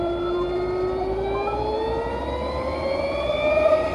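CSC ES5 electric scooter's 5000 W mid-drive motor whining as the scooter accelerates, several tones climbing slowly and steadily in pitch.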